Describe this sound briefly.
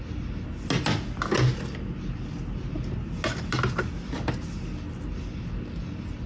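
Light clicks and taps of plastic Petri dishes and their lids being handled on a bench during an agar transfer.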